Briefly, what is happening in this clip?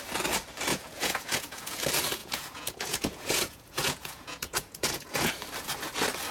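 A cardboard shipping box being cut and pulled open: a blade scraping and slicing through the box tape, with tape tearing and the cardboard flaps rustling and scraping in an irregular run of short sharp sounds.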